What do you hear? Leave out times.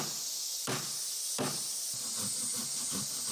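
Mallet blows driving a wood chisel into a thick slab of natural wood to cut a mortise: a quick run of about eight light taps, a pair of strikes.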